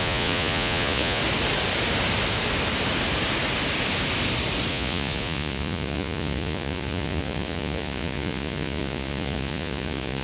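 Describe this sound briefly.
Steady rush of water: a rocky stream running over stones and water splashing down into a pool.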